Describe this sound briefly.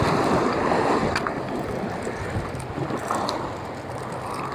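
Small waves washing and splashing against the rocks of a stone breakwater, with wind on the microphone.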